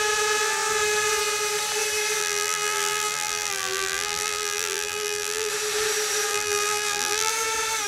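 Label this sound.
quadcopter drone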